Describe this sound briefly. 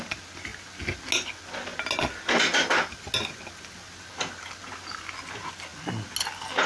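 Metal knife and fork clinking and scraping on a plate while cutting pancake.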